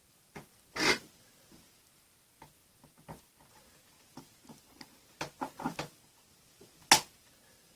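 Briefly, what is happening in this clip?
Small plastic clicks and rustles of an action figure and its parts being handled and fitted together by hand.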